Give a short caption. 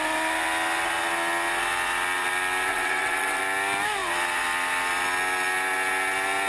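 Sport motorcycle engine accelerating hard at speed.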